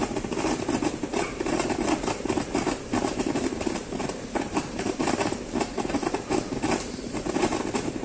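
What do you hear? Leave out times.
A Midea MG-GP06B mini rice cooker boiling hard: a dense run of small pops and crackles over a steady low rush as bubbles and starchy foam burst under its glass lid.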